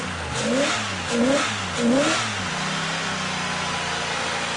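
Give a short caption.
Cadillac 4.9 L V8 engine revved in two runs of quick throttle blips, each settling back to a steady idle.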